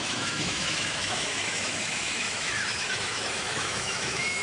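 Several battery-powered Plarail toy trains running at once, a steady whirring rattle of their small motors and gears and plastic wheels on plastic track.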